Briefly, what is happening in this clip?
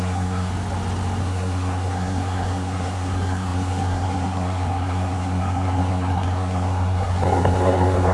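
Diesel engine of a Dubai abra, the wooden creek water taxi, running steadily as a low drone with a faint steady whine above it, heard from on board.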